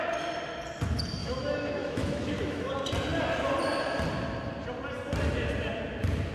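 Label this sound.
basketball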